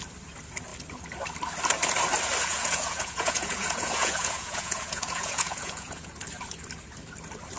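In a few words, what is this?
fish splashing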